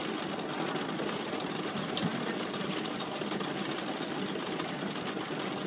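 Trdelník rotisserie whose spits turn over the grill: a steady mechanical whir with a light rattle, and a couple of brief clicks.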